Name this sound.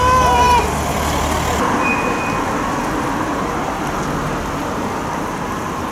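cat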